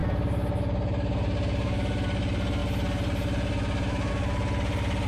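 Boat engine running steadily, loud, with an even rapid pulse.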